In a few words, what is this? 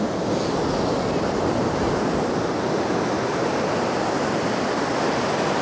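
ocean surf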